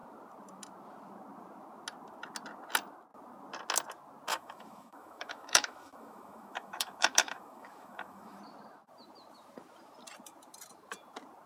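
Scattered sharp clicks and small knocks of hands working at plastic wiring connectors and parts in a Honda Grom's under-seat compartment, thickest in the middle, over a steady background noise.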